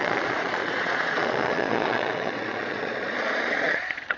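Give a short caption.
Cordless handheld 4-inch battery chainsaw cutting through a small log, a steady high whir with the chain chewing the wood.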